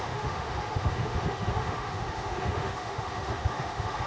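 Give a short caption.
Wind rush and road rumble from a road bicycle descending a mountain road at speed, heard from a camera riding on the bike.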